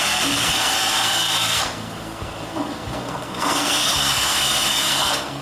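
Cordless drill run in two bursts of about two seconds each, the second starting about a second and a half after the first stops.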